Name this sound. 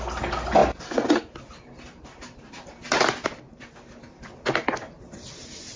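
water tap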